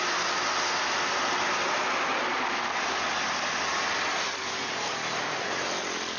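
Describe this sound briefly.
Komatsu D65P-12 crawler bulldozer running its diesel engine under load as it pushes dirt, with its steel tracks moving, mixed with a hydraulic excavator working close by: a loud, steady din of heavy earthmoving machinery.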